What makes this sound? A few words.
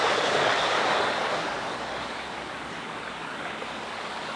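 outdoor ambience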